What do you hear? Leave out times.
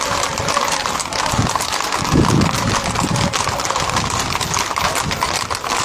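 Hooves of many ridden horses clip-clopping on an asphalt road as a column walks past, a dense, irregular patter of overlapping hoof strikes.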